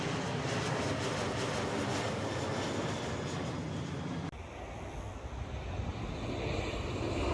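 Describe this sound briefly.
Jet airliners passing low overhead on final approach, their engines giving a loud steady roar with a falling pitch as the first one goes over.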